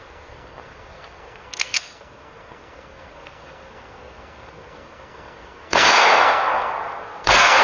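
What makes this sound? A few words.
pistol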